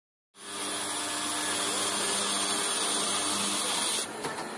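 Automatic metal-cutting circular saw machine running: a steady loud hiss with a hum underneath, starting about half a second in and dropping to a quieter level a little after four seconds in.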